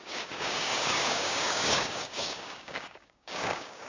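Nylon tent fabric rustling as the tent is pulled from its stuff sack and unfolded: a long rustle lasting about two seconds, then a shorter one near the end.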